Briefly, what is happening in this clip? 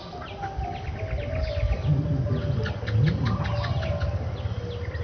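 Several small birds chirping and trilling, the calls overlapping, with short high peeps that come in groups of three.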